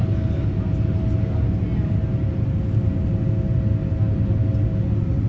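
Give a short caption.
Boeing 787-9 cabin noise during the climb after takeoff, heard from a window seat beside the engine.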